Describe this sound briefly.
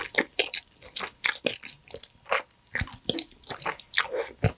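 Close-miked wet chewing and mouth sounds of someone eating creamy shrimp fettuccine alfredo.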